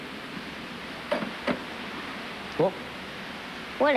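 Two light knocks from a small plastic terrarium's lid being handled, about one and a half seconds in, over a steady hiss. A brief murmur of a voice comes about two-thirds of the way through.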